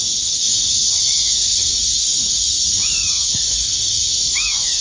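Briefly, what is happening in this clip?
A steady, high insect drone from summer insects.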